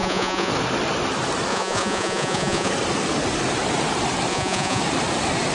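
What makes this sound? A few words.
creek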